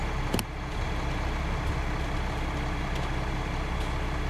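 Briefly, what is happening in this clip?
A cement mixer truck's engine grows louder as the truck comes up alongside and passes close to a bicycle.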